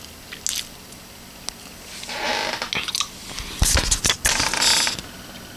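Handling noise from a handheld camera being carried about: rustling, a few faint clicks, and a cluster of sharp knocks and thumps about four seconds in.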